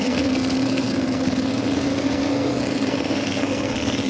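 Modified 4x4 pulling truck's big engine running steadily at raised revs while the truck stands still, its pitch creeping up slightly.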